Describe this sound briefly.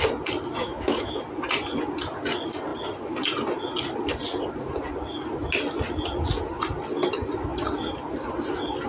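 Close, wet eating sounds of a person eating rice and curry by hand: chewing and small mouth clicks, with fingers mixing and scooping rice on a steel plate.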